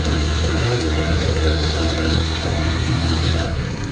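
John Deere 4x2 tractor's diesel engine running at steady high revs, with a steady whine over the drone. About three and a half seconds in, the engine slows and the whine drops in pitch as the choke is pulled back.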